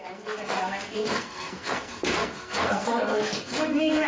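Hand scrapers scraping old plaster off a wall: repeated irregular scratchy strokes, fading in at the start.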